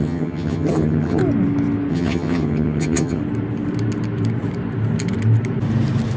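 A few sharp metallic clicks and clinks as a cast-iron lathe tailstock with its drill chuck is handled and turned over by hand, the loudest about half a second in, over a steady low hum.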